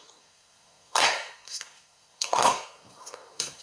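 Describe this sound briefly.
Casino chips clacking against one another as they are picked up, stacked and set down on a craps table: a run of irregular, sharp clicks with short pauses between them.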